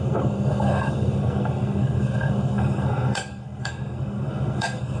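Chopped vegetables being pushed off a plate into a glass bowl: faint light scraping, then two sharp clinks of plate against glass bowl, about three and a half seconds in and again near the end, over a steady low hum.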